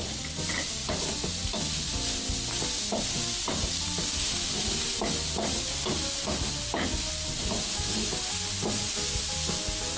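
Diced carrot and minced chicken sizzling in butter in a metal wok, stirred with a wooden spatula that scrapes and knocks against the pan at irregular intervals.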